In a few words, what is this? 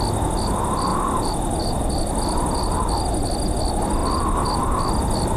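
cricket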